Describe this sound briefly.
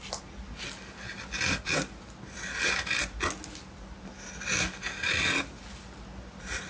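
Carving gouge slicing shavings from the inside of a tulip tree bowl: several short, quiet cutting strokes with pauses between them.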